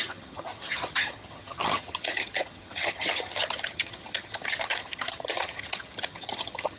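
Small plastic packaging handled at close range: irregular crinkles and light clicks, quick and uneven.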